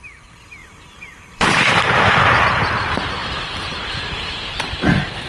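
A single loud handgun shot at a Cape buffalo about one and a half seconds in, followed by a long rushing noise that slowly fades as the herd bolts, with a few faint bird chirps before the shot.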